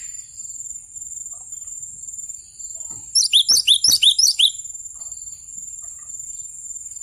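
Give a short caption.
Cinereous tit (gelatik batu) singing.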